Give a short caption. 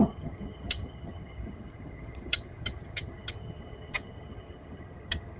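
Flat copper bar tapping along the edge of a chert biface.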